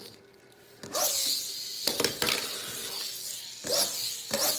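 Sharp plastic clicks and knocks from Lego toy pieces being handled on a hard tabletop, about half a dozen of them starting about a second in.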